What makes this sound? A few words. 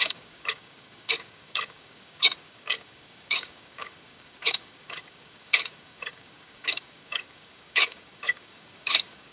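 clock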